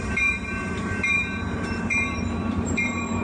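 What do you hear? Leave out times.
Caltrain commuter train's horn.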